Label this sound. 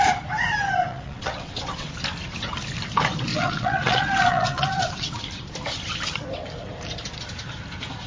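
rooster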